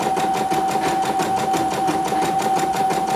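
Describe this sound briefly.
CNY computerized household embroidery machine stitching a test design, running steadily with a constant motor whine. It is a quality test after repair of a system error, and it runs smoothly.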